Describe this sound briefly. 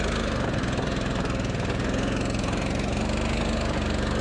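Argo amphibious ATV engine running steadily under load as the vehicle works slowly along a rough trail.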